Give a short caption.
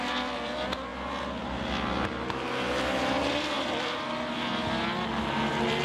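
Several racing motorcycles passing at speed, their engines overlapping, with the pitch falling and rising through gear changes, braking and acceleration.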